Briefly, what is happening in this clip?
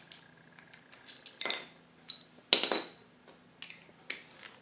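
Irregular metal clinks and taps as bolts are started by hand to fasten the rail onto a garage door opener's steel head-unit chassis.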